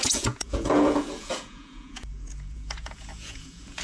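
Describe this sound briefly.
Unboxing handling noise: plastic packaging crinkling and rustling in irregular bursts, with clicks and knocks of the plastic boat parts and transmitter being handled.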